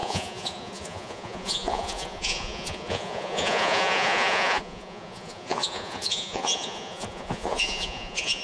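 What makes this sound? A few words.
tennis ball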